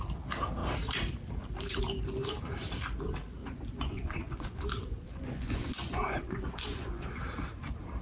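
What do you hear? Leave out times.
Close-miked eating: soft chewing and mouth smacks from people eating rice and sambal by hand, with scattered small clicks.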